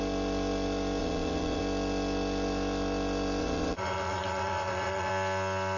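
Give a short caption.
Electric air compressor running with a steady hum, with a few faint clicks.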